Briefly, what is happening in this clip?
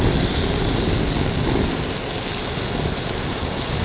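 A wood fire burning under a cooking pot, a steady low rumble with a hiss over it. Before that.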